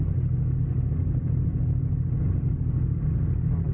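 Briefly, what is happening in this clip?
Yamaha MT-07 (FZ-07) 689 cc parallel-twin engine running loud and close as the motorcycle is ridden, its pitch easing up and down with gentle throttle changes, with no wind noise.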